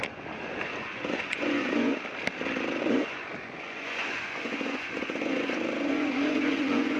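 KTM 380 two-stroke dirt bike engine revving on and off in short throttle bursts. A longer pull from about halfway through climbs sharply in pitch near the end.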